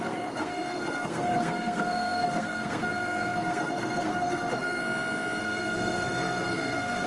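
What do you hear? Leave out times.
A hydraulic forging press's motor and pump running with a steady whine while hot steel is worked between its dies.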